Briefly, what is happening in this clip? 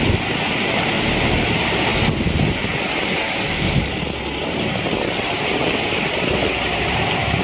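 John Deere 5050D tractor's three-cylinder diesel engine running steadily under load, pulling a rotavator through wet paddy mud.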